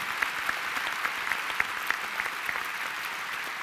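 Large audience applauding, fading slightly toward the end.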